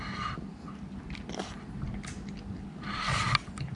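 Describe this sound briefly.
A domestic cat crunching dry kibble from a plastic bowl in short, scattered crunches.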